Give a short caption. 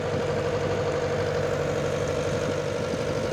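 A lift-net fishing boat's onboard engine running steadily at a constant speed, a continuous hum that holds one pitch throughout.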